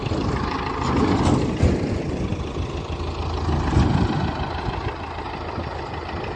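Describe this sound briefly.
Engine idling steadily.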